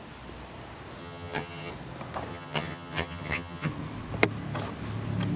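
Short plastic clicks and taps as a Starlink cable connector is worked into the port on the back of the dish: a run of irregular clicks, the sharpest about three-quarters of the way through.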